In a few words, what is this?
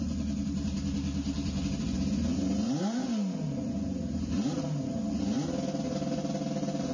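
motorcycle engine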